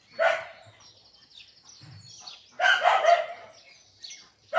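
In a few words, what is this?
dog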